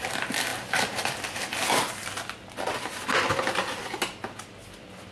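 Packaging being handled and unwrapped: irregular crinkling with a few clicks and taps, one sharp click about three seconds in the loudest, then it goes quiet near the end.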